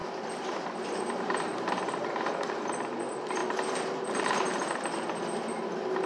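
Inside a moving New Flyer city bus: a steady drivetrain hum under road noise, with light rattling. The noise swells briefly about four seconds in and again near the end.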